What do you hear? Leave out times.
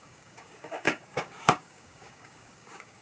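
Unboxing handling noise from a cardboard box and a plastic filter case.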